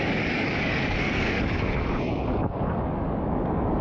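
Loud, steady rush of whitewater rapids churning around a kayak. A little past halfway, the high hiss drops away and the sound turns duller.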